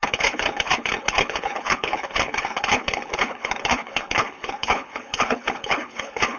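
Rapid, irregular clattering and knocking, several strikes a second, from a sewer inspection camera and its push cable being fed along the pipe.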